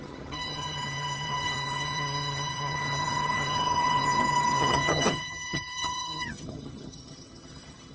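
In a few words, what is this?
train door alarm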